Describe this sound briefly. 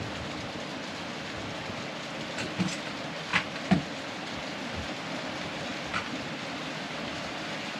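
Steady rain falling.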